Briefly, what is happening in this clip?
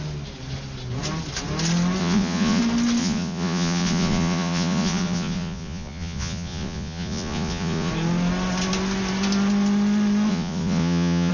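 Rally car engine at hard throttle, heard from inside the cockpit on a gravel stage. The revs climb and drop again and again through gear changes, dipping as it lifts for corners. Scattered clicks and rattles from gravel hitting the car run through it.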